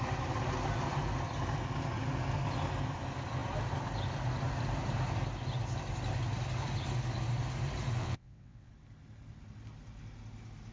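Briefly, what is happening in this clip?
Classic Dodge car engines running loud and low as the cars roll slowly past at walking pace.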